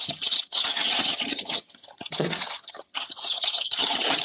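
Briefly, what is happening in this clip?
Foil wrappers of trading-card packs being torn open and crinkled in the hands, in irregular bursts of rustling and crackling, with cards handled and stacked between them.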